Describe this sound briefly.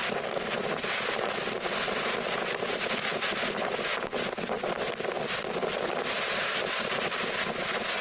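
Storm surf breaking and rushing in foam over rocks and broken seawall blocks, with wind buffeting the microphone.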